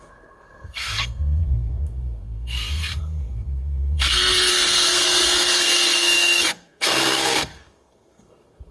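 Cordless drill working at a wooden post: two short blips, then a steady run of about two and a half seconds with its motor whine holding one pitch, then a last short burst.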